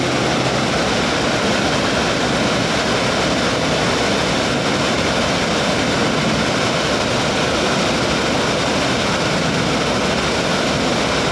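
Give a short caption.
River water pouring over a low dam and rushing across a rocky bed: a steady, unbroken rush of falling water.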